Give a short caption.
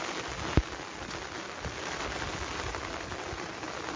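Steady rain falling on wet, muddy soil, a continuous hiss, with a few sharp taps.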